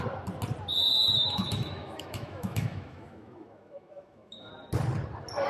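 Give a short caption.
Gym sounds during a volleyball match: a volleyball bouncing on the hardwood floor in a series of sharp knocks over a low crowd murmur.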